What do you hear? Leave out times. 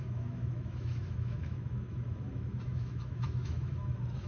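A steady low hum throughout, with faint scattered ticks and rustles from hands pressing breadcrumbs onto egg-dipped chicken.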